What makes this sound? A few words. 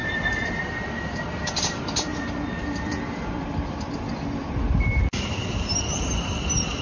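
electric train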